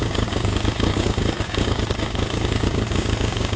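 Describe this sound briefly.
Freshly rebuilt Yamaha Thunderace inline-four motorcycle engine running steadily at a low idle on its first start-up.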